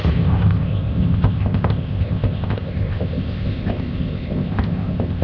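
Wind rumbling on the microphone over a bass boat on a choppy lake, with water lapping against the hull in scattered light ticks and slaps.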